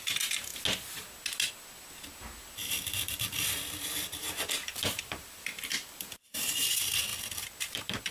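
Utility knife blade scraping and prying along the seam of a plastic laptop battery pack casing: many sharp clicks and taps of plastic, with longer scraping stretches in the middle and near the end. The sound cuts out for an instant just past halfway.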